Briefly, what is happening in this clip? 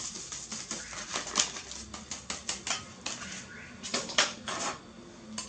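Metal whisk clinking and scraping against a glass bowl in quick runs of clicks as whipped-cream powder is mixed into milk.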